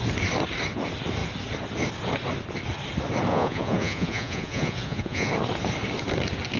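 A cloth duster wiping chalk off a chalkboard in repeated rubbing strokes.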